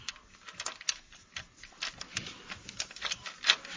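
Irregular light clicks and taps of hand tools and bolts as a valve-spring compressor tool is fastened onto the cylinder head.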